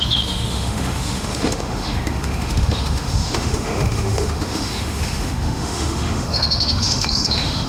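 Small songbirds chirping over a steady low wind rumble on the microphone, with a quick run of chirps from about six and a half seconds in.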